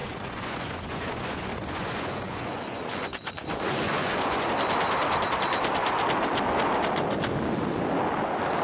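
Freefall wind rushing over the microphone, with rapid crackling pops as the airflow buffets it; it grows louder about three and a half seconds in.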